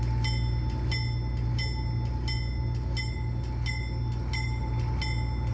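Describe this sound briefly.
A narrow-gauge train rolling slowly, heard from on board.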